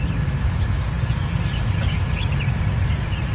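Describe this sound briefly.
Outdoor ambience: a steady low rumble, with faint, scattered bird chirps above it.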